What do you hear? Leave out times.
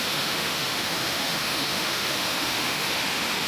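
Heavy monsoon rain pouring down, a steady even hiss.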